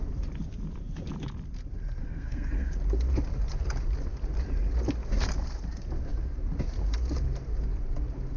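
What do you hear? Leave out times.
Off-road vehicle driving slowly over a rocky dirt trail: a steady low engine rumble with frequent knocks and rattles as the body and suspension jolt over rocks.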